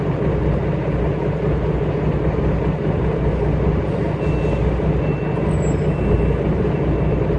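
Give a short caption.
Semi-truck diesel engine idling steadily, heard from inside the cab.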